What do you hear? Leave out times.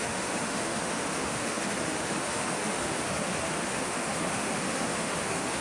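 Muddy floodwater from an overflowing river rushing fast down a flooded street in heavy rain: a steady, unbroken rush of water.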